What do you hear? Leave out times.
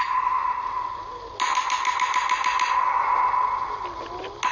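Sound-design soundtrack of a played-back video.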